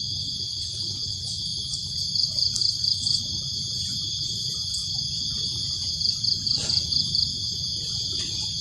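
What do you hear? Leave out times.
Steady high-pitched insect chorus, crickets or cicadas, swelling into pulsing stretches now and then. Scattered sharp clicks and knocks sound over it.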